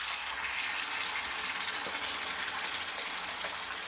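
Wet, pressure-cooked mutton curry poured from a pressure cooker into hot oil in a frying pan, the oil sizzling steadily as it hits. The sizzle starts suddenly with the pour.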